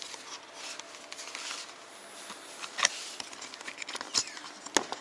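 Close rustling and a few sharp clicks from a handheld camera being moved and handled against clothing. The loudest click comes about four and a half seconds in.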